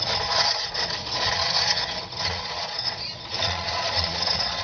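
Hand-cranked metal grain mill grinding fresh curd (cuajada): a steady grinding and rattling of the burrs and gears as the crank turns.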